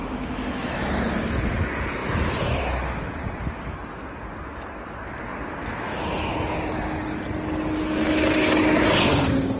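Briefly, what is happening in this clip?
Road traffic on a dual carriageway: several cars pass one after another, each rising and fading away.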